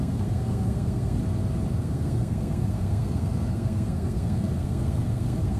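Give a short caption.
Boeing 777-300ER cabin noise in the climb: the loud, steady rumble of airflow and its GE90-115B engines, with a faint steady engine whine.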